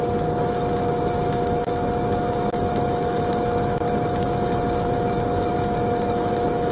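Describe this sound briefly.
Stick (SMAW) welding arc from a 7018 electrode burning steadily along a horizontal groove joint as the rod is weaved up and down: a loud, even hiss, with a steady two-note hum underneath.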